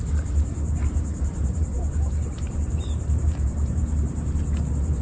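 Steady high-pitched drone of insects from the shoreline vegetation, over a steady low rumble, with a few faint clicks of handling.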